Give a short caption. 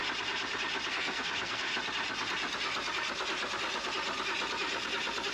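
BMW 135i's inline-six being spun over on the starter motor in a fast, even cranking rhythm, with the ignition coils unplugged so it cannot fire: priming oil through the turbo before the first start.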